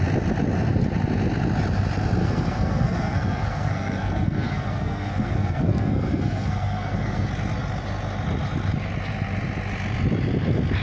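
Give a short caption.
Swaraj 843 XM tractor's three-cylinder diesel engine running hard under load as it hauls a sand-laden trolley up out of a pit.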